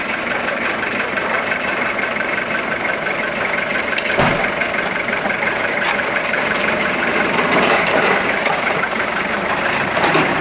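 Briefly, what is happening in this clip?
Outdoor background noise with a motor vehicle engine running at a distance.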